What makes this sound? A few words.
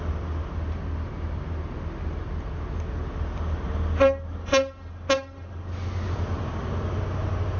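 diesel train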